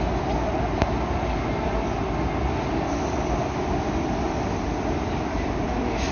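Steady background noise of a busy indoor hall, a dense hum and rumble, with a single sharp click about a second in.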